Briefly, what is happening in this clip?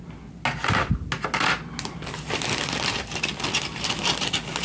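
Plastic parts bag crinkling as plastic model-kit sprues are taken out and set down in a cardboard box, with a few sharp clacks of plastic.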